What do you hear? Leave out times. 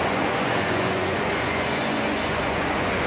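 Horizontal finger-joint line running: a steady mechanical noise from its chain conveyors and drive motors.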